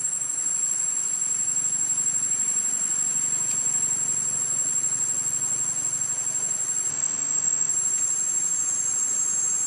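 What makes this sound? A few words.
cicadas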